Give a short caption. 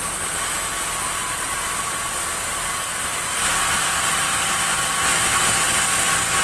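Sawmill band saw running steadily while cutting a slab of black acacia, a machine drone with a hissing blade noise.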